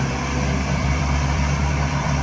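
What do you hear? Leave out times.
Diesel engine of a light dump truck running steadily on the road, a low, even hum.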